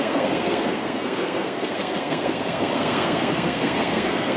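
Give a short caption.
Loaded tank cars of a freight train rolling past close by: steel wheels on the rails making a steady, loud rumble.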